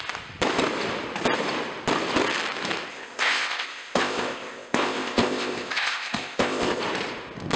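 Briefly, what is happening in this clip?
Hallmark 'Maximum Overdrive' firework barrage firing.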